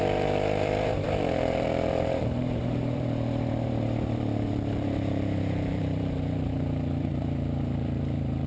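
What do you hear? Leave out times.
Suzuki Boulevard M109R's 1783 cc V-twin engine running under way.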